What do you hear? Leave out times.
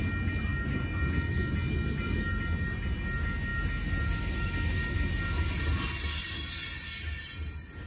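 Freight cars of a long Union Pacific manifest train rolling past at a grade crossing: a steady low rumble of wheels on rail.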